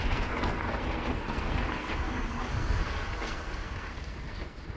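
Wind rumbling on the microphone of a moving electric bike, with the crackle of its wide tyres rolling over a sandy dirt track.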